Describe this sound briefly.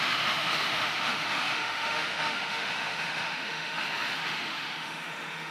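Kubota L3608 tractor's diesel engine running steadily under load as it pulls a disc harrow through dry soil, fading as the tractor drives away.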